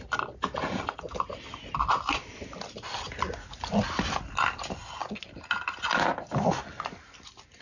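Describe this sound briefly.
French bulldog crunching and chewing a treat in irregular bites.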